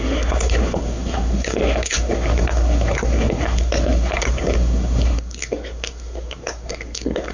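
Close-miked chewing of a thick-filled macaron: the crisp shell crunching and clicking between the teeth in many small irregular crackles. About five seconds in the chewing and background both get quieter.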